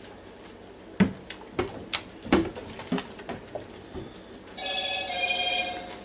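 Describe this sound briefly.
Nonstick grill grate being scrubbed with a sponge in a stainless steel sink of soapy water, with irregular knocks and clatters of the grate against the sink.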